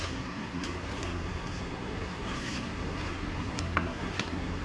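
Paper rustling as a cardboard mailing envelope is drawn out of a box of packing paper and handled, with a brief louder rustle at the very start and a few light crinkles and taps later. A steady low mechanical hum runs underneath.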